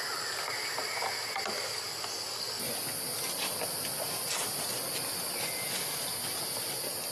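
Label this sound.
insects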